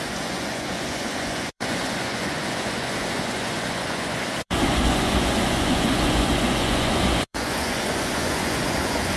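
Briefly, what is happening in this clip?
Mountain stream rushing hard over boulders and small cascades. It runs faster than usual, perhaps still swollen from heavy rain three days before.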